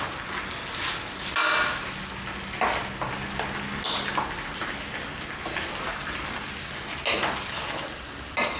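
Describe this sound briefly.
Pork trotters sizzling in sauce in a wok over turned-up heat while a wooden spoon stirs them, with irregular knocks and scrapes of the spoon against the pan.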